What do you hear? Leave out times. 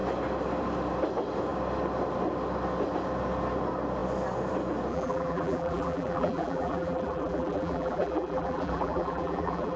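KiHa 100 diesel railcar running along the line, heard from inside the car. A steady engine drone with a constant whine mixes with wheel-and-rail noise, broken by occasional clicks from the track.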